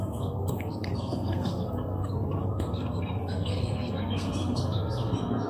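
Small birds chirping in the trees: many short, high chirps, busiest in the second half, over a low steady background hum.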